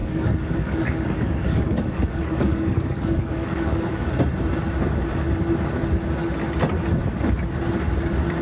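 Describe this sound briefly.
Volk's Electric Railway two-axle narrow-gauge car running along the track: a steady hum over the rumble of the wheels on the rails, with wheels clicking over rail joints now and then, and wind on the microphone.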